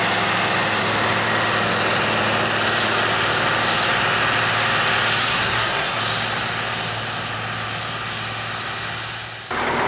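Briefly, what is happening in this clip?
Ursus 1224 Turbo tractor's four-cylinder turbocharged diesel engine running steadily and loud.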